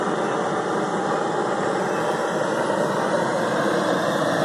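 Gas burner running steadily, blowing hot air into a giant paper balloon to inflate it.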